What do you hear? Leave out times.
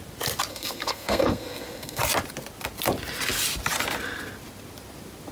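Paper-craft handling: card stock being slid, tapped and pressed down, with short rasping strokes of a Stampin' Seal tape-runner adhesive being rolled onto the card.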